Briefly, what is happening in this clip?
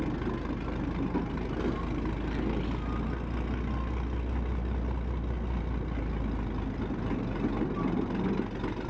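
Engine of a 1917 Holt 120 crawler tractor running steadily as the tractor moves under its own power, a deep low throb that swells and eases in long stretches.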